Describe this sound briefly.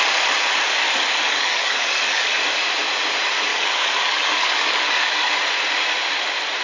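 Five-car JNR KiHa 40-series diesel railcar train (KiHa 40 and KiHa 47 cars) passing close by: diesel engines running and steel wheels rolling on the rails.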